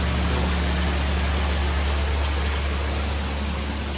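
Koi pond filtration system running: a steady low pump hum under a constant rushing hiss of moving, aerated water.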